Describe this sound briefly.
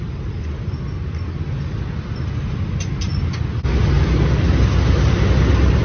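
Street traffic: a steady low rumble of passing motorbike and car engines.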